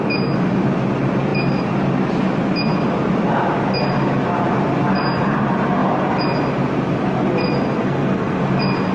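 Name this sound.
gas detector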